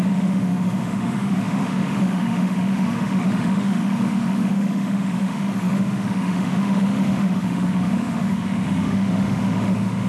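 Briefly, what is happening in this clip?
A steady, unbroken low mechanical hum.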